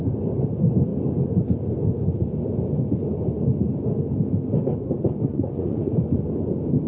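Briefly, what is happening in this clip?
Loud, steady low rumble of a passenger train running, heard from inside the coach at the window.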